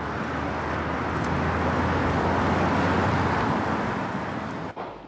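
A convoy of camouflaged police SUVs, vans and a truck driving past: engine drone and tyre noise that swell to a peak about three seconds in, ease off, and cut off suddenly near the end.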